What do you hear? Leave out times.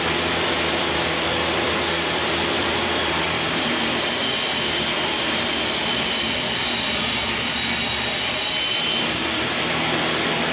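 Skilsaw table saw running steadily and ripping glued wood panel strips lengthwise.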